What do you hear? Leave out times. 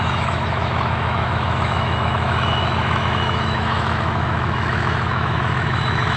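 Class 37 diesel locomotive hauling a test train past.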